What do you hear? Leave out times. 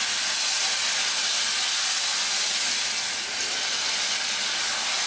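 Hot boiled water poured into semolina roasted in hot ghee in a kadai.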